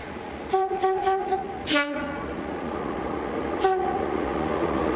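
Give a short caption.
Class 37 diesel locomotive approaching under power, sounding its two-tone horn.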